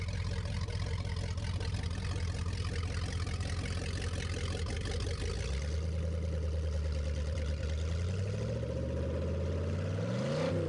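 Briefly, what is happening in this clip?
Fuel-injected 5.7-litre V8 marine engine idling steadily on a test stand, its exhaust spraying into a tub of water.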